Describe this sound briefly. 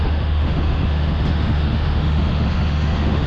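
An engine running steadily: an even low drone under a rushing noise, with no change in speed.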